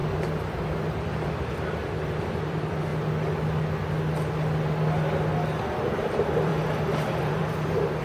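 Road noise heard from a moving vehicle on a city street: a steady rush with a low, steady hum that drops out briefly about five and a half seconds in.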